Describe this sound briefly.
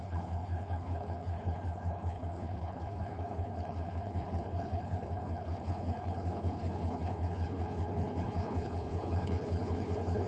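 Diesel locomotive engine running under power as it approaches and passes, a fast, steady low throb with a steady whine over it, growing louder as it draws near.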